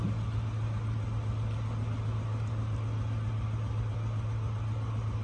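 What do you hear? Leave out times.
A steady low hum of a running motor, unchanging throughout.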